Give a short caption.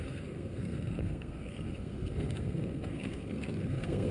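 Wind rushing over a GoPro's microphone as a skier travels downhill, with skis running over slushy snow.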